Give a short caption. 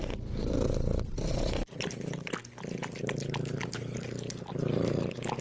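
Domestic cats purring. A steady rumbling purr swells and eases with each breath.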